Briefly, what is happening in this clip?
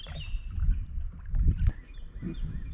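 A songbird singing a quick run of short falling whistled notes.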